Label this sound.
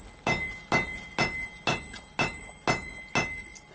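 hammer and anvil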